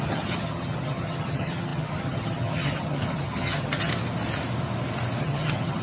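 Scissors cutting through stiff brown pattern paper: a handful of sharp snips with paper rustling, spread irregularly, over a steady low hum.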